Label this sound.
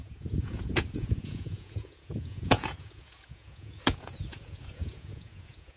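hoe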